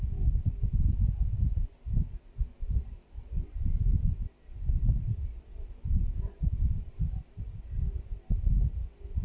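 Irregular low thumps and rumbling from a phone being handled while someone types on its touchscreen, picked up close on its own microphone.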